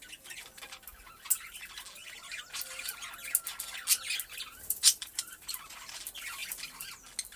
Soundscapes > Nature
pássaros - birds
som de pássaros. sound of birds. Recorded on Thursday, April 25th, around 15:30 pm, with a cellphone microphone in the outdoors (mild weather conditions, with no to little wind), less than a meter away from the source.
field-recording, birds, nature